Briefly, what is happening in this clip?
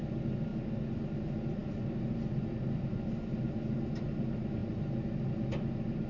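Truck engine idling steadily, heard inside the cab.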